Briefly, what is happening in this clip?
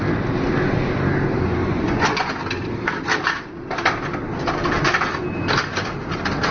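Metal kitchenware clinking and scraping.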